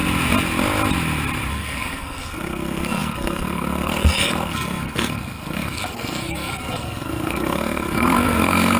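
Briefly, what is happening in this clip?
Dirt bike engine heard from a camera on the bike, revving up and dropping back several times as the rider accelerates through the course, with a few short sharp knocks.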